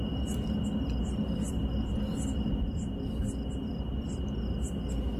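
Insects, likely crickets, chirping in short high pulses about three times a second over a constant high whine. A loud, steady rumbling noise sits underneath and is the loudest part.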